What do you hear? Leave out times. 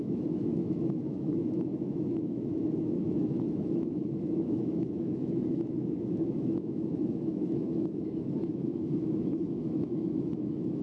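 Airliner cabin noise during the climb after takeoff: the engines and rushing air make a steady, low drone.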